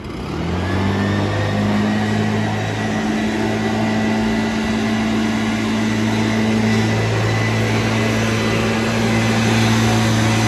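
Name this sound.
lawn mower engine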